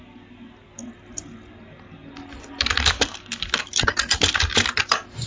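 Typing on a computer keyboard: a quick run of keystrokes starts about halfway through and lasts a couple of seconds, followed by one more keystroke near the end.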